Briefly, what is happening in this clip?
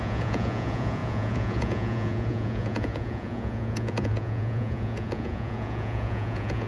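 Tractor engine running steadily while it hauls a fishing boat up out of the sea, a low even hum with a few faint knocks.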